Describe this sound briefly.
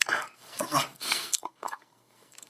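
Close-miked chewing of a mouthful of soft doughnut: irregular wet smacks and small clicks of the mouth.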